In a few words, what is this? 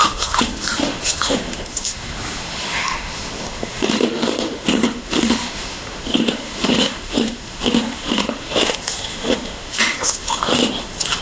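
ice chewing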